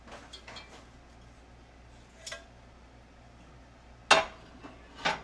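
A metal spoon scraping and clinking against a red enamelled Dutch oven while taco meat is spooned out, then two loud knocks about a second apart as metal strikes the pot while it is tipped over a baking dish.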